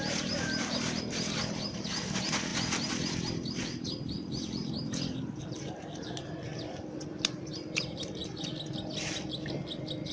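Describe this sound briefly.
Hands working a bamboo fish trap in shallow floodwater: water sloshing and dripping, with the crinkle of a plastic bait bag and scattered clicks and rustles.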